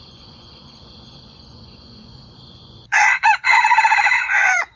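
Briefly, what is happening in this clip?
Steady high-pitched chirring of insects.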